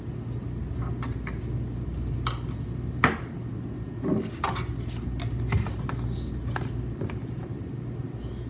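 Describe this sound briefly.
Scattered clicks and light knocks of a glass perfume bottle and paper cards being handled and set down on a hard tabletop.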